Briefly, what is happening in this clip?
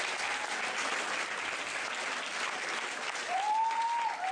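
Audience applauding steadily.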